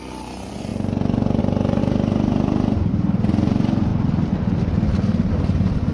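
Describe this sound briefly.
Rental go-kart engine running, heard from on board as the kart drives, its pitch rising and falling with the throttle.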